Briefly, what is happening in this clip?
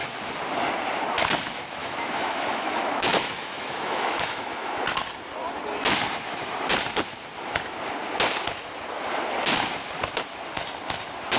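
Aerial firework shells bursting one after another.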